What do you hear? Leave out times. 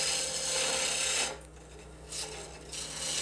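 A turning tool cutting a spinning epoxy-and-wood duck call blank on a wood lathe: a loud scraping, rasping cut that swells and fades as the tool is pushed in and eased off, over the steady hum of the lathe.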